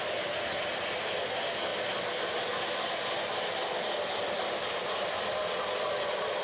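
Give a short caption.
O-gauge model freight cars rolling along three-rail track: a steady rolling noise of metal wheels on the rails.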